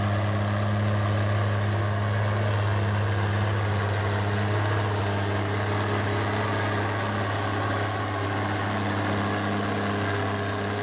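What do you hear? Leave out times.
Diesel farm tractor engine running steadily at constant speed under heavy load while pulling the weight-transfer sled. Higher tones fall slowly in pitch over the run.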